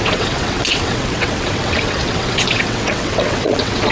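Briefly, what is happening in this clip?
A person slurping and chewing saucy black bean noodles, with wet smacking mouth sounds throughout.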